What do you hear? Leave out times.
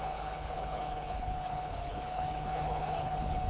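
Steady mechanical drone: a constant, slightly wavering high whine over a low rumble.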